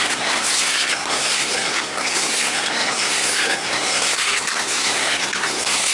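Hand tap turned in a tap wrench, cutting threads into a thick steel plate: a dry scraping rasp with a few sharp clicks near the end.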